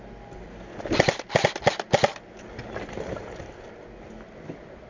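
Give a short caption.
Airsoft replica guns firing.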